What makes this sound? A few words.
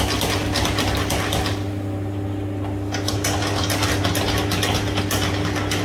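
whisk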